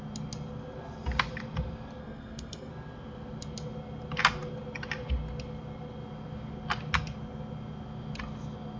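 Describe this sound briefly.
Computer keyboard keys and mouse buttons clicking at an irregular pace, some clicks in quick pairs, over a steady low electrical hum.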